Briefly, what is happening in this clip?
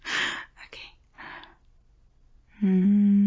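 A woman's close-miked kiss: a breath and a few soft lip clicks.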